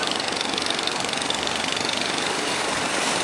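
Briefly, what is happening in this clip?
Engines of several fishing boats running hard under load as they drive through breaking surf, mixed with the rush of the waves.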